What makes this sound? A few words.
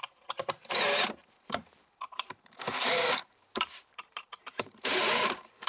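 cordless drill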